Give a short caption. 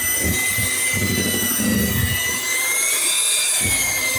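Electric hand mixer running steadily, its beaters churning a thick banana bread batter; the motor's whine rises briefly a few times as the load on the beaters changes, with irregular low knocks and bumps underneath.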